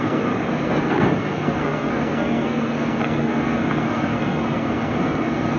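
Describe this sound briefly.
Passenger elevator running.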